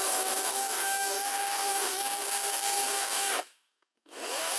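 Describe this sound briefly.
Battery-powered chainsaw cutting a fallen tree, its motor whining only while the trigger is held and going silent in between.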